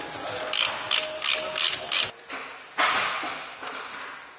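Hand ratchet wrench clicking in five quick strokes on the cylinder head of a BMW N62 V8, then a softer fading scraping noise.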